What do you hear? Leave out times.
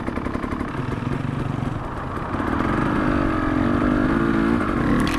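Trail motorcycle engine running at low revs.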